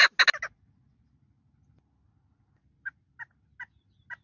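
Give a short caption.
Female chukar partridge calling.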